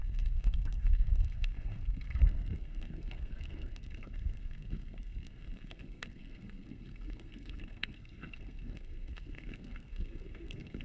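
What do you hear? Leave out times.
Underwater sound picked up by a submerged camera.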